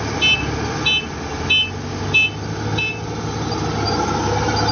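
Kubota DC-105X combine harvester's diesel engine running with its warning beeper sounding six short beeps, about two a second, that stop about three seconds in. The beeps come as the machine backs down toward the barge. After that the engine and the crawler tracks grow louder.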